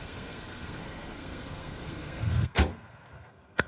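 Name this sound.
car hood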